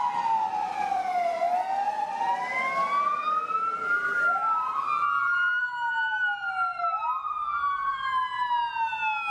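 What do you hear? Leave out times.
Several emergency-vehicle sirens wailing at once, their rising and falling tones overlapping and out of step with one another, from a column of fire service vehicles driving past.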